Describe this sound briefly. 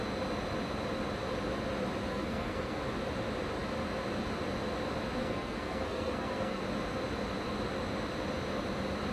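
Siemens ES 64 U2 Taurus electric locomotive standing with its cooling fans and traction equipment running.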